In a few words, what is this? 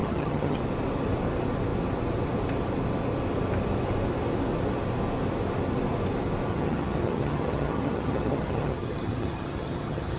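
room noise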